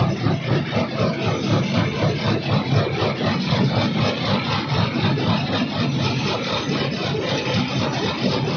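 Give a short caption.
Large jaw crusher running, its swing jaw and flywheel working with a rapid, even rattling knock.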